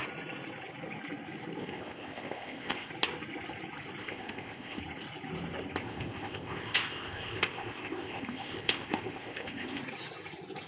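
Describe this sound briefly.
Paratha cooking on an iron tawa over a wood fire: a steady sizzling hiss with several sharp crackles and clicks scattered through it.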